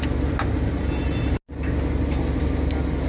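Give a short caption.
Light metallic clicks and clinks from an open-end spanner working the idler pulley bolt.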